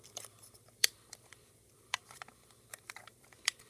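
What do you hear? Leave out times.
Scattered light clicks and taps as a GoPro camera in its plastic housing is handled, irregular and sharp.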